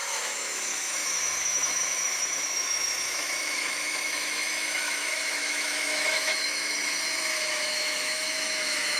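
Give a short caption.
Portable 5-inch circular saw ripping wood along the grain: the motor whines steadily and the blade hisses through the board.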